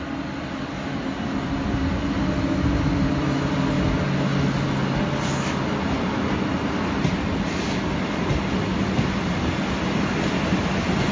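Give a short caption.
SNCF BB 7200-class electric locomotive passing with a train of empty flat wagons.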